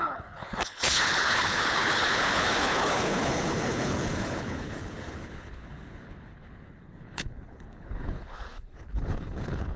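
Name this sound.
rocket motor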